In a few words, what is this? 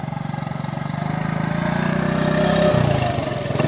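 ATV engine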